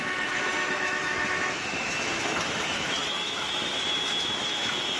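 Hail and rain falling hard on cars and the street, a dense steady hiss. A vehicle horn sounds for nearly the first two seconds, and a thin high steady tone is held through the second half.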